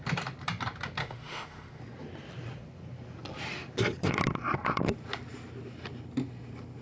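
Computer keyboard typing, a quick run of key clicks in the first second or two. About four to five seconds in comes a cluster of loud knocks and handling noise.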